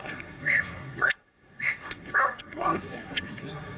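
Doberman whining and yipping while heeling: four short high cries that rise and fall in pitch, the loudest about two and a half seconds in.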